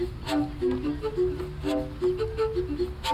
At the theatre square. The sound of the water orchestra's pump organs here performed in a shortly documented session performed by visitors and theatre members.
soundmap d - topographic field recordings and social ambiences